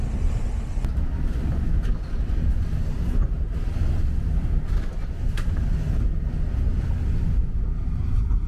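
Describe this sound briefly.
Motor yacht running at speed: a steady drone from the boat.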